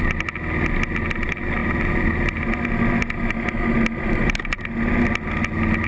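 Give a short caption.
Honda CRF1000L Africa Twin's parallel-twin engine running under way.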